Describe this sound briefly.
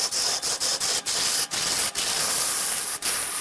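Wood being worked on a spinning wood lathe: tool or abrasive rubbing against the turning workpiece, making a continuous hissing rasp broken by many brief drops.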